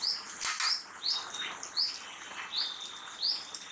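Hot oil sizzling faintly as sabudana vadas deep-fry, under a bird's short high chirps repeating roughly twice a second. One sharp click comes about two-thirds of a second in.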